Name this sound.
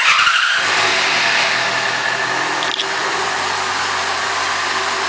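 motorcycle engine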